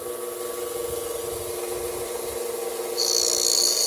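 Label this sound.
bench grinder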